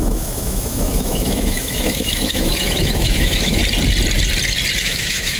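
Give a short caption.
Opening of a dance-routine mix over the hall's speakers.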